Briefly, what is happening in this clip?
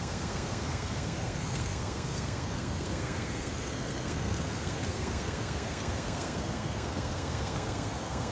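Steady, even rushing noise of floodwater, without a break.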